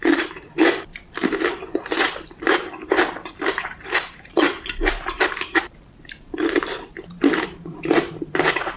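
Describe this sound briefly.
Close-miked crunching of whole pickles being bitten and chewed: a rapid run of crunches.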